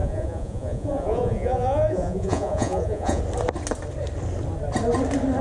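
Indistinct voices, broken in the middle by a string of about eight sharp cracks over two or three seconds, typical of airsoft guns firing close by. A steady low rumble runs underneath.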